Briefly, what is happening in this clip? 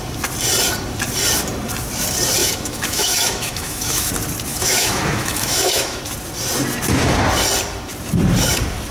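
Metal centralizer cage being twisted back and forth onto a drill-pipe camera running tool.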